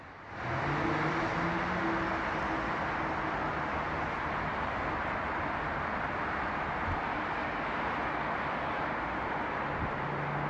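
Steady, even wash of freeway traffic heard from above, a constant mix of tyre and engine noise with no single vehicle standing out.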